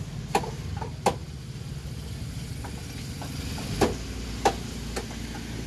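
Sharp knocks of a large machete-like knife chopping through marlin loin onto a wooden chopping block: five strikes, two in the first second and a half and three more from about four seconds in. Under them runs a steady low engine-like rumble.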